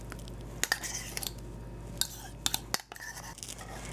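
A metal spoon scraping and tapping against mixing bowls as a sauce mixture is scraped out onto ground beef in a stainless steel bowl: a few light, separate clinks over a low steady hum.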